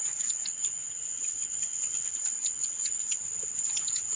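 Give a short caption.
Insect chorus of tropical swamp crickets or cicadas: a steady high-pitched drone, with scattered faint clicks.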